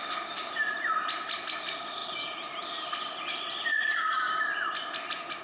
Wyspa Sobieszewska, Gdańsk, Poland - Las ranek
Las ranek rec. Rafał Kołacki
8 June 2015, 04:35